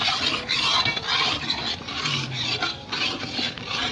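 A metal spatula scraping and stirring wheat flour around the bottom of a large iron kadai in repeated strokes, the flour being dry-roasted over a wood fire.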